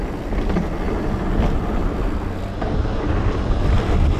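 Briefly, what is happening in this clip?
Wind rushing over the camera microphone on a fast mountain-bike descent, with the tyres rumbling on a dirt trail and frequent knocks from the bike as it goes over bumps.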